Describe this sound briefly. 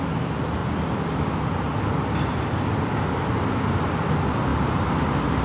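Steady low rumble of road traffic, slowly growing louder.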